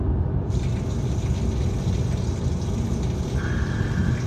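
Road noise inside a moving car's cabin: a steady low rumble from the tyres and engine, with a higher hiss joining about a second in.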